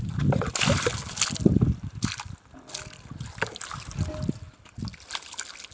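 Water splashing and trickling over stones and concrete in irregular gushes.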